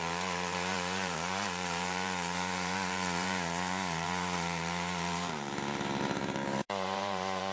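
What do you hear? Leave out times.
Small petrol engine of a walk-behind mini rotary tiller running at high revs as its tines churn soil, the pitch wavering up and down under the changing load.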